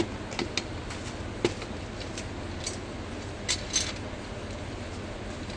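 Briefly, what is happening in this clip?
Small steel bolts, nuts and washers clicking and tapping against a steel frame tube as they are fitted by hand: a dozen or so scattered light clicks.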